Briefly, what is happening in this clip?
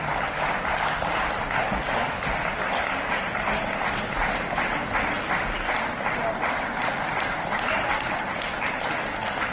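Audience applauding, a dense steady clapping that eases off slowly.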